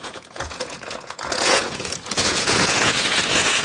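Thin plastic bag crumpled and crinkled in the hands, quieter at first and louder from about halfway through.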